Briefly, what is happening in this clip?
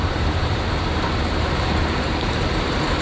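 Class 43 HST power car's Paxman Valenta diesel engine running, a steady low rumble that grows slowly louder.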